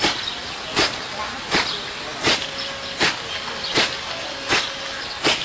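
A man's hand striking down hard onto a concrete bench again and again: a sharp crack about every three-quarters of a second, nine in all, over a steady hiss.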